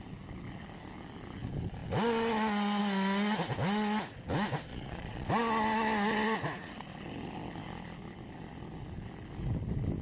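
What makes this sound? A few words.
chainsaw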